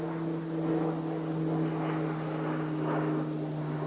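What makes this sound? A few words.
engine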